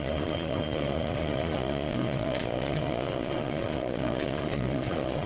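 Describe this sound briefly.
Van's RV-8 light aircraft's piston engine and propeller running steadily as a continuous drone.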